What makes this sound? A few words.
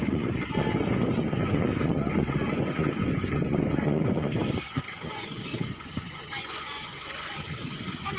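boat engine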